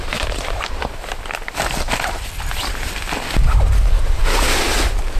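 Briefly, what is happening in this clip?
Rustling, crinkling and handling noises as camp bedding is laid out (spruce boughs, a reflective blanket and an inflatable sleeping pad), with footsteps and many small clicks and knocks.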